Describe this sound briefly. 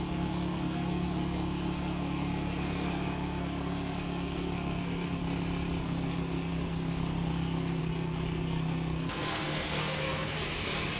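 Engine of a moving vehicle running at a steady speed, heard from inside it, with road and wind noise.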